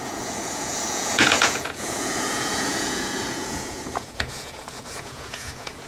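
Microfiber cloth on a cleaning brush rubbing inside an AR-15 upper receiver: faint scrubbing, with a quick cluster of sharp clicks about one and a half seconds in and a single tick near four seconds.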